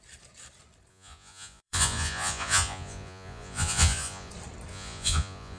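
Silent for the first two seconds, then a cleaver working a grass carp on a wooden chopping block: light scraping and scattered taps, with a louder knock about four seconds in and another near the end.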